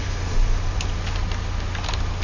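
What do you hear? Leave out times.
Computer keyboard keystrokes and clicks, irregular and scattered, as a short word is typed, over a low steady hum.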